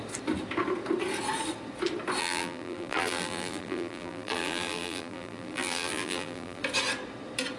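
Chef's knife chopping green onions on a cutting board, then scraping the chopped onions off the tilted board with the blade: a run of short knife strokes and rasping scrapes, with one sharp knock about three seconds in.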